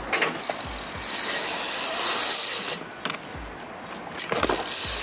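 BMX bike riding a concrete skatepark bowl: tyres rolling on the concrete, with mechanical clicking and rattling from the bike. A steady low thump about twice a second runs underneath.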